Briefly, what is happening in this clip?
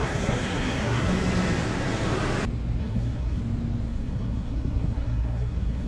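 Background noise of a large indoor hall: a steady hiss with a low rumble and hum.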